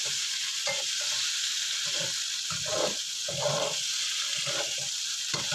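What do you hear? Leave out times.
Tofu cubes with shallots and garlic sizzling in hot oil in a wok, with a metal spatula scraping and tossing them in irregular strokes.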